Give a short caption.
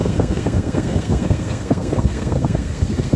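Wind buffeting a phone's microphone: a loud, fluttering rumble with no let-up.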